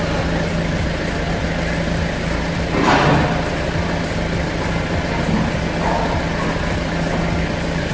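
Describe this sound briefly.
Styrofoam (EPS) factory machinery running with a steady hum.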